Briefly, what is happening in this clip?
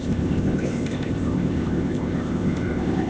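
Cabin noise of a Boeing 737-800 taxiing, heard from a window seat over the wing: the CFM56-7B engines run at low taxi power as a steady, even low rumble, with a faint engine whine above it.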